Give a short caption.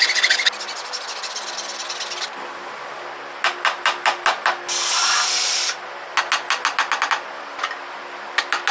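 Woodworking on a 3/8-inch square wood dowel strip.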